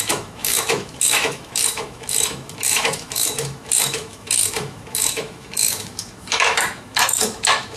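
Ratchet wrench clicking in quick back-and-forth strokes, about two a second, tightening the handlebar mounting bolts down evenly.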